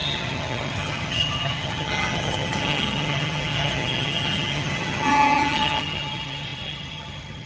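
Street traffic rumble with a vehicle horn sounding once, briefly, a little over halfway through, the loudest sound here. Faint voices in the background, and the sound fades out toward the end.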